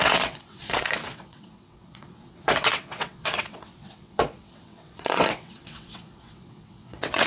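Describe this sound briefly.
A tarot deck shuffled by hand: uneven bursts of cards sliding and slapping together, with short taps in between and brief quiet gaps.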